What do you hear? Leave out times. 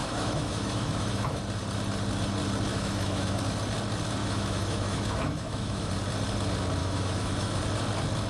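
Caterpillar 330D L excavator's diesel engine running steadily, with a few sharp knocks as the bucket strikes the concrete sound wall.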